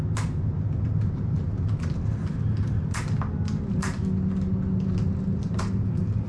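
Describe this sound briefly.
Scattered sharp clicks and taps at irregular intervals.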